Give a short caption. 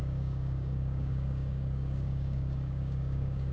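Steady engine drone of an off-road vehicle towing a sled across bare lake ice.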